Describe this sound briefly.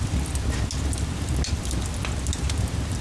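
Wood fire in a fireplace crackling, with scattered sharp pops over a low steady rumble.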